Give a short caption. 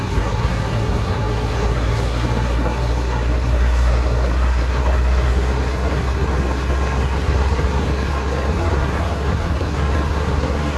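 Steady low rumble of vehicle noise, with a few short high-pitched tones scattered through it.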